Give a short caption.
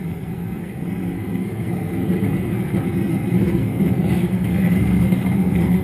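Jet engine noise heard from inside an aircraft cabin.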